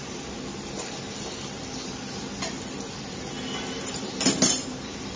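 Oil sizzling steadily in a steel kadhai around fried stuffed bitter gourds, with a few light scrapes as a knife lifts them out. A short clatter of metal on metal, the knife and a steel plate against the pan, comes a little past four seconds in.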